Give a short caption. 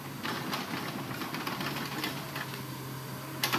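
Hitachi Zaxis hydraulic excavator running steadily as it moves logs, a constant engine hum with a wavering whine above it. Several sharp knocks and clunks come and go as the bucket meets the wood.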